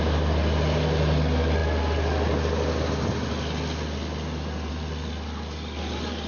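Passenger train running, heard from the open doorway of a moving coach: a steady rumble of wheels on the rails mixed with rushing air. A brief rising call or whistle sounds near the end.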